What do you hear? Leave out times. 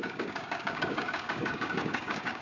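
Several two-wheel walking tractors' single-cylinder diesel engines chugging steadily as they pull trailers loaded with rice sacks past.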